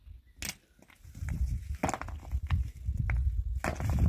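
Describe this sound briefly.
Loose rocks clacking and knocking together in sharp, irregular clicks as they are picked up and moved by hand, with low wind rumble on the microphone for much of the time.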